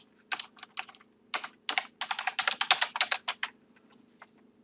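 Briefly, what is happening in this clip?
Typing on a computer keyboard.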